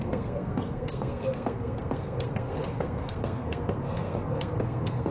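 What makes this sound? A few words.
jump rope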